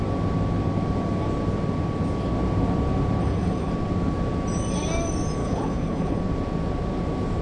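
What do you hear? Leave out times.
The rear-mounted Cummins C8.3 inline-six diesel of a 1996 Nova Bus RTS running steadily, heard from the back seats inside the bus, with a constant high-pitched whine over the low rumble.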